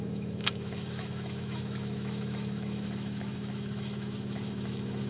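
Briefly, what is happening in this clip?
A propeller float plane's piston engine drones steadily overhead.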